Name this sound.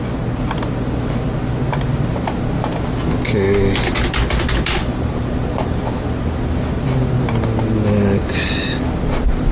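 computer keyboard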